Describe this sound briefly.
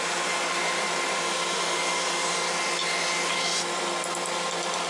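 Spindle moulder (shaper) running under a power feeder.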